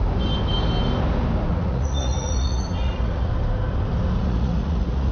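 Busy city street traffic: vehicles running close by as a steady low rumble, with a few short high-pitched tones, the clearest about two seconds in.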